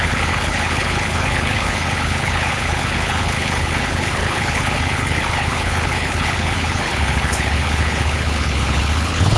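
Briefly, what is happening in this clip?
Small lawn-mower engines of a zero-turn mower and its front-mounted saw-blade cutter running steadily.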